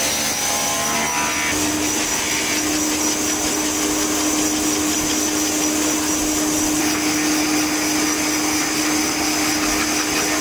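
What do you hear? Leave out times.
Electric scroll saw running, its thin blade moving up and down as it cuts out letter shapes in a wooden board: a steady motor hum with a high whine, its pitch shifting slightly a few times.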